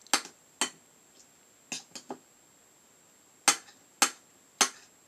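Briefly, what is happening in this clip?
A utensil clinking against a small ceramic bowl while purple slime of glue and Tide activator is stirred.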